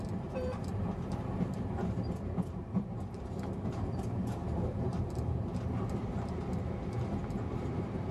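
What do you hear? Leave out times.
ČD class 854 diesel railcar running at speed, heard from the driver's cab: a steady diesel drone with the wheels clicking over rail joints.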